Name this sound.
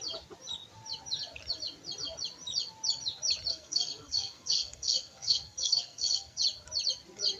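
rooster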